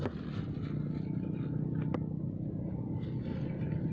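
A boat engine running steadily with a low hum, with three short knocks spread through it.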